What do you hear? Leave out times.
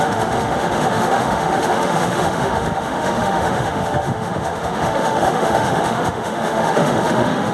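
A steady mechanical drone, like a motor running, holding an even level throughout.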